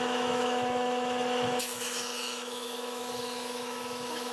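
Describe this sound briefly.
Old cast-iron Noto Kikai thickness planer running with a steady hum while boards are fed through it in several passes. Each pass adds a loud rushing noise as the cutterhead shaves the wood.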